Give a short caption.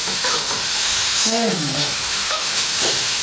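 Kitchen food-preparation sounds.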